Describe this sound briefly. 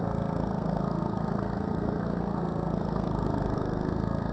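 Walk-behind snowblower's engine running steadily under load as its auger and impeller throw snow.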